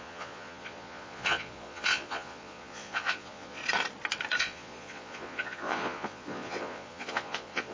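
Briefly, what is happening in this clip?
Sharp clicks and light metallic clatter from elevator push-buttons being pressed and handled on a small metal button panel, coming in irregular clusters.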